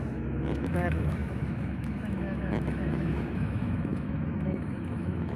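Car cabin noise while driving slowly: a steady low rumble of engine and tyres heard from inside the car.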